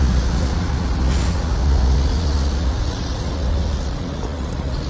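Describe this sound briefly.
A steady low engine drone.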